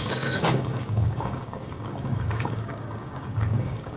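A short ringing clink about half a second in, as a small metal spoon or bottle is set down on the counter. Then the thick chicken rezala gravy simmers faintly in the pan with soft stirring.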